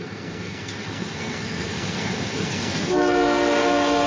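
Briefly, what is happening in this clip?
Multi-chime locomotive horn blowing several long blasts and one short one as a train approaches.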